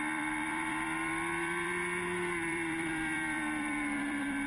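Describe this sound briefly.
Suzuki GSX-R750's inline-four engine at high revs on a circuit, heard through an on-board camera.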